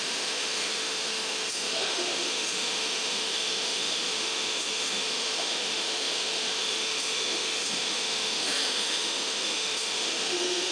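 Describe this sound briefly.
CNC wood router machining a panel.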